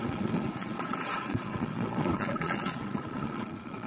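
Ocean surf washing on a beach with wind on the microphone, a steady noise, and a couple of sharp clicks about a second in.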